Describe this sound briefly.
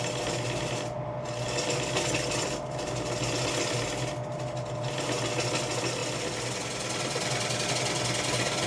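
Wood lathe running with a steady motor hum while a bowl gouge cuts the outside of a spinning green (wet) wood bowl blank, a loud rushing hiss of shavings peeling off. The cutting stops briefly several times as the tool is lifted.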